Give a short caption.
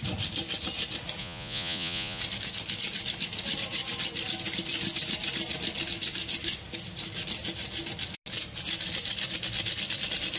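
A tyre-patch stitcher worked fast over the edge of a plug-patch on the tyre's inner liner, pressing the patch down.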